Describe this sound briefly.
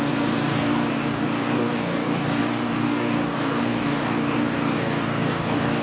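Petrol rotary lawnmower engine running steadily while it warms up. It is not running quite evenly, which the owner puts down to the carburettor's diaphragm and gasket perhaps not sealing well against the tank.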